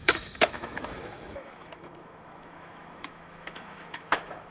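Skateboard on concrete: two loud sharp board cracks within the first second, then wheels rolling steadily with a few light clicks and one sharp crack of the board about four seconds in.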